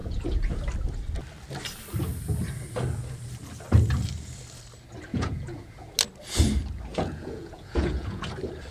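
Small waves lapping and slapping against a small boat's hull, with an irregular low rumble of wind on the microphone that comes and goes.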